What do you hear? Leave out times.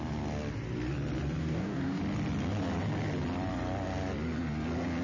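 Several motocross bikes' engines revving hard through a corner, their pitch climbing and falling again and again as riders open and close the throttle and pass one after another.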